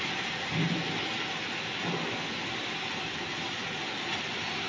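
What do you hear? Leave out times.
Sawmill band saw running and cutting through a merbau hardwood plank: a loud, steady noise of the blade in the wood.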